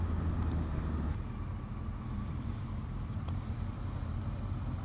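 Motorcycle engine running at low speed in town traffic. Its low, steady note drops back about a second in as the bike slows to pull up.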